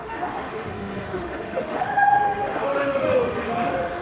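Chatter: several people talking at once, their voices overlapping.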